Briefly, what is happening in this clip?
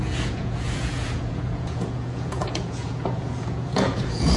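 Steel chain and rubber bicycle inner tubes being handled on a wooden workbench.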